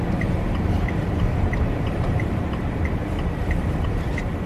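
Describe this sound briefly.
A vehicle driving slowly on a snowy road, heard from inside the cab: a steady low rumble of engine and tyres.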